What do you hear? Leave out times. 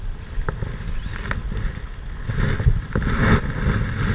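Wind rumbling on a camera microphone.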